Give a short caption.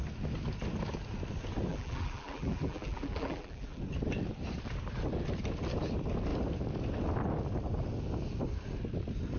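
Wind rushing over the microphone of a mountain bike descending a dirt singletrack, with tyres rolling on dirt and the steel Orange P7 hardtail rattling and knocking over roots and bumps.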